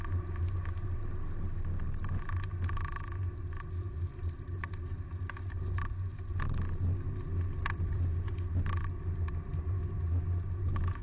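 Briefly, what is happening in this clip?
Inside the cabin of a Perodua Bezza with a 1NR-VE engine and Kumho Ecsta V720 semi-slick tyres, driving on a wet highway: a loud steady low drone of road, tyre and engine noise. Scattered short knocks and rattles come through it.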